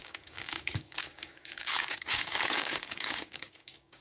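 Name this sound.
booster pack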